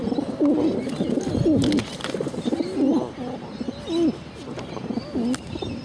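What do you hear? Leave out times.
Pigeons cooing close up, many short rolling coos overlapping one after another.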